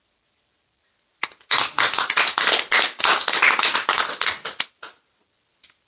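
A small audience clapping: a run of distinct claps starts about a second in and dies away about four and a half seconds in.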